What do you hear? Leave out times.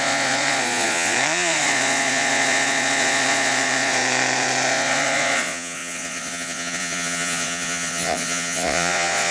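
Stihl chainsaw in a chainsaw mill ripping an ash log lengthwise, running at full throttle under load.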